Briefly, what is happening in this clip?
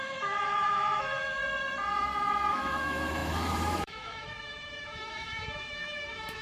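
German fire-service two-tone sirens (Martinshorn) sounding their alternating high and low notes as fire brigade vehicles drive past on an emergency run. The first siren fades as its van moves away.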